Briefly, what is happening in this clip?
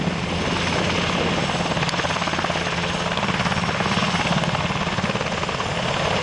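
Military helicopters running loudly.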